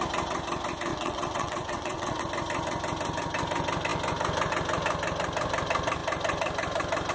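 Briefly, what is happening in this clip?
Kubota B7000 compact tractor's diesel engine idling steadily.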